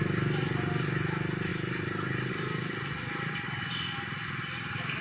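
A low, steady engine drone that fades away over the first three seconds, leaving a quieter background with faint high chirps.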